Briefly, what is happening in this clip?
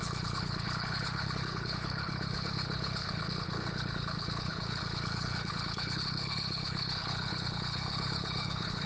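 The 80cc two-stroke engine of a motorized bicycle runs under the rider.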